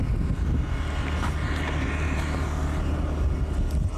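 Motorcycle engine running at a steady cruising speed, a constant low hum under road and wind noise.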